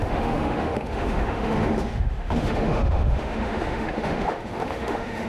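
Mountain bike riding fast down a gravel singletrack: steady rolling noise of the tyres, including a Schwalbe Magic Mary Ultra Soft up front, on loose gravel, with short knocks and rattles from the bike over bumps and a low rumble about two and a half seconds in.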